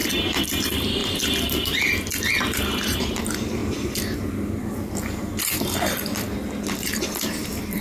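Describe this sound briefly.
Close-up eating sounds: chewing, and fingers picking meat off pieces of chicken in curry.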